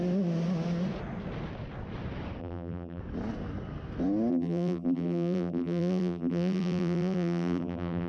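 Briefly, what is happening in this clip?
Motocross dirt bike's single-cylinder engine under hard riding, its pitch climbing and dropping back again and again through the gears and throttle changes.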